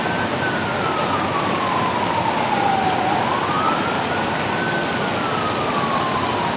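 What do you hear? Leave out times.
Emergency vehicle siren wailing.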